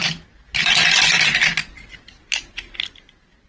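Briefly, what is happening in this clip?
Small plastic dolls and their plastic dresses clattering and rattling as hands rummage through them in a bowl and fit dresses onto the dolls.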